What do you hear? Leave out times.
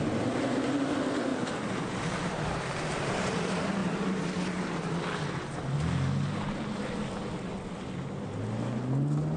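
2021 Toyota Tacoma TRD Off-Road's V6 engine pulling the truck up a rocky dirt trail, over a steady rush of tyre and trail noise.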